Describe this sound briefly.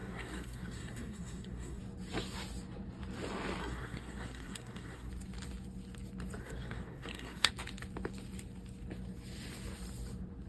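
Hands crushing and squeezing reformed gym chalk in loose chalk powder: soft powdery crumbling and crunching in swells, with an occasional sharp click, over a faint steady hum.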